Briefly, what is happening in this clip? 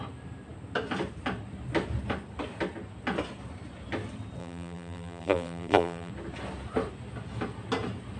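Metal spoon scraping and knocking against the inside of a stainless steel pot as thick sticky rice is stirred, in irregular clicks and scrapes.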